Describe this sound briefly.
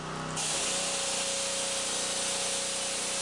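Pressure washer spraying a large metal frame in several bursts with short gaps between them.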